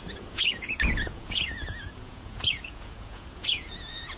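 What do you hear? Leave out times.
Budgerigar chirping.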